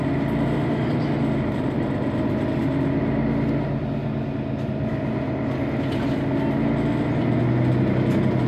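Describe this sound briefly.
Mercedes-Benz Citaro city bus engine idling at a stop.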